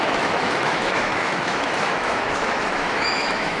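Audience applauding steadily for a placing announcement.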